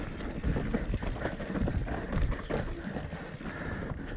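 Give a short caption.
Mountain bike descending a dry dirt trail: tyres running over dirt and the bike rattling over bumps, with wind rushing on the microphone.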